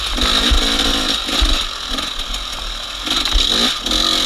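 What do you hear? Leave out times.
Enduro motorcycle engine revving up and down in repeated surges while being ridden, with wind rumbling on the microphone.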